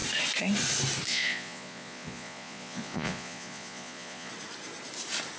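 A soft "okay" with a faint rustle, then a mostly quiet room broken by one sharp tap about three seconds in, from a coloured pencil being handled and put to the page.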